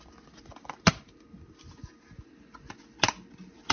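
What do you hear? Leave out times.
Irregular sharp clicks and knocks of plastic DVD cases being handled and set down on a wooden desk, about half a dozen clear ones with softer rustling between. A faint steady hum runs underneath.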